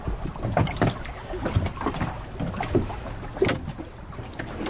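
Lake water lapping and slapping against a boat's hull, with irregular small splashes and knocks and one sharper slap a little past the middle.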